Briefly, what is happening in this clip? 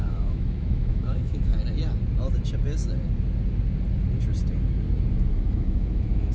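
Steady low road and tyre rumble inside the cabin of a Tesla Cybertruck cruising at highway speed, with no engine note from the electric drive.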